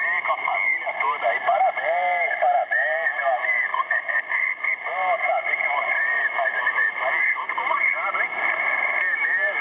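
Amateur radio voice signals on the 40-metre band, received by an Elecraft KX2 and played loud through the AlexMic amplified speaker microphone: thin, narrow-band distant voices with two steady whistle tones under them. The operator calls the propagation conditions very bad.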